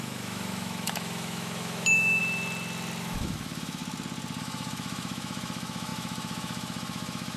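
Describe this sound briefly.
Pump running steadily, driving liquid through a flow meter under test.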